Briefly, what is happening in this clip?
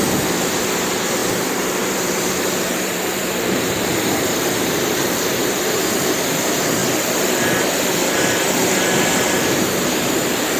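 Pressure washer spraying rinse water onto a monster truck's body panels: a steady, unbroken hiss of the jet.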